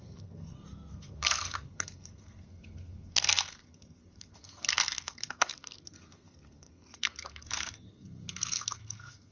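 Dry cat kibble being handled in a hand and in clear plastic cups: a series of short, loud crunching rustles, about eight in all. A cat meows faintly about a second in.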